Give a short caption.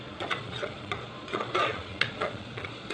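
A spatula stirring and scraping a thick tomato-onion spice masala frying in oil in an aluminium pressure cooker, in repeated uneven strokes over a steady sizzle.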